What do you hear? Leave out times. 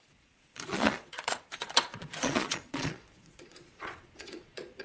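Bench drill press running steadily while drilling a metal part.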